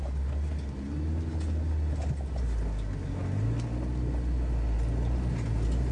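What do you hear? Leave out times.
Off-road 4x4's engine heard from inside the cab while driving a snowy, rough lane.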